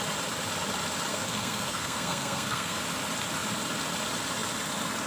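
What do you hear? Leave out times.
Steady rushing of a small waterfall and the river, with a faint high steady tone above it.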